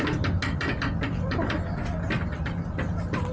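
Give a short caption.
Backyard hens vocalizing.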